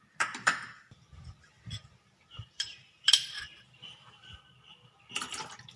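Kitchenware clinking and knocking against a steel saucepan a few times, then the milk and cornflour mixture splashing as it is poured from a jug into the pan of hot milk near the end.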